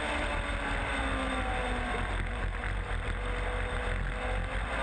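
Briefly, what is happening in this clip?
Onboard sound of a Legends race car's motorcycle-derived engine running at racing speed, its note rising and falling in long repeated sweeps as the driver accelerates and lifts off lap after lap. Steady wind and road noise throughout.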